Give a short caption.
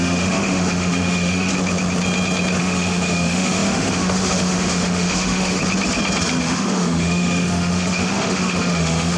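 Diesel engine of a Zoomlion ZE490EK-10 ripper excavator running steadily under working load while it rips limestone.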